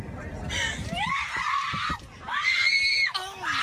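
A distressed young woman screaming and wailing, her high cries rising and one held for nearly a second near the middle. Beneath them runs a low cabin drone of an airliner preparing for takeoff.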